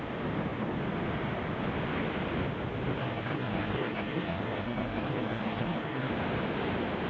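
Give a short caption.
Heavy ocean surf, sets of 5 to 8 feet, breaking into wide fields of foaming whitewater: a steady, unbroken rush of water.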